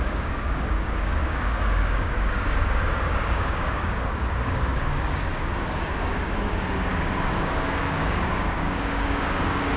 Marienkirche, Berlin, Germany - church belfry
at the site of dance of death
19 May, 21:22